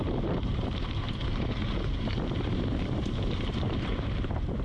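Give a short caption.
Wind buffeting the microphone and tyres rolling over a dirt and gravel trail as a mountain bike is ridden along at speed, with many small rattles and crackles from the bike and trail surface.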